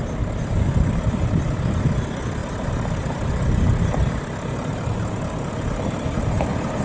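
Toyota LandCruiser 70-series V8 turbo-diesel engine running at raised revs with the rear differential locked and the front open. The front right wheel spins and the truck cannot climb, so the extra revs make no difference.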